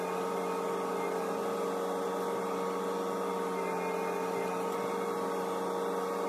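Hitachi ZX125W wheeled excavator's diesel engine and hydraulics running steadily, heard from inside the cab as a constant hum with a few steady tones.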